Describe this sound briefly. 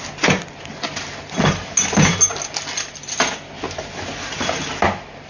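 Cardboard boxes being handled and opened by hand: a handful of knocks and thumps of cardboard, with a crinkling of the plastic wrap around a motorcycle exhaust muffler.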